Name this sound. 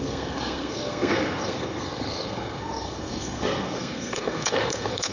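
ambience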